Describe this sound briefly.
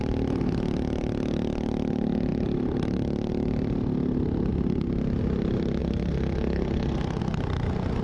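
Predator single-cylinder kart engine running hard through laps on a dirt oval, heard from on board, with its note rising and falling through the turns.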